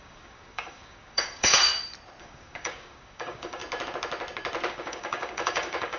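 Plastic sieve shaken over a glass bowl to sift flour: a fast, even run of small taps and rattles as it knocks against the bowl in the last few seconds. Before that, a few knocks and one sharp, ringing clink about one and a half seconds in.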